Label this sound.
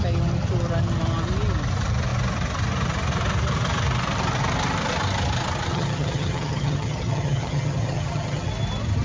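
motorcycle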